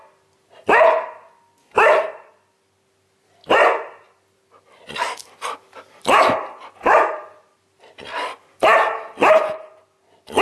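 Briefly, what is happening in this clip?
Siberian husky barking over and over, short loud barks coming in quick runs of two or three with brief pauses between.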